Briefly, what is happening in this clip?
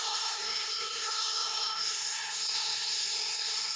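Handheld rotary tool with a small bit running steadily with a high whine as it grinds and smooths the work, its pitch sagging a little now and then as the bit is pressed in.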